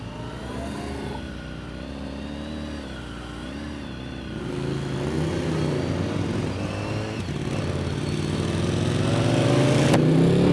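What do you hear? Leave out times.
BMW HP4's inline-four engine, heard from the rider's position through heavy wind noise.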